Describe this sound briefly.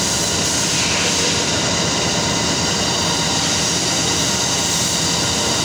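Carding machine and the surrounding spinning-mill machinery running steadily: a constant loud mechanical hiss with several fixed high whining tones, not changing in speed.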